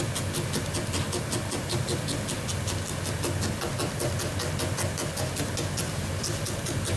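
A felting needle jabbing rapidly into wool over a felting pad, a quick run of short crisp pokes several a second, as a final layer of wool blend is felted down. A low steady hum runs underneath.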